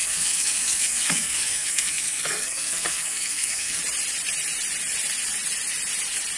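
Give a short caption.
Raw ground beef sizzling in hot oil as it is tipped onto sautéing onions and garlic in a frying pan; the sizzle jumps up sharply a moment in and stays strong and steady, with a few faint knocks.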